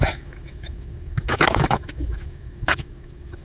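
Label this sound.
electric screwdriver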